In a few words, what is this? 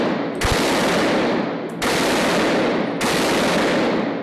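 rifle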